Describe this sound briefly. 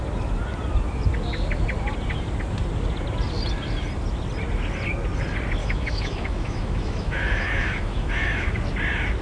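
Hooded crows cawing.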